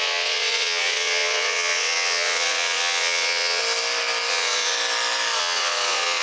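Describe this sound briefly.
V8 engine of a hot rod pulling tractor at high revs, dragging the weight-transfer sled.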